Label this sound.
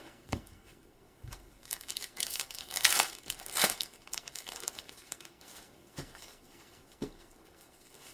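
card wrapper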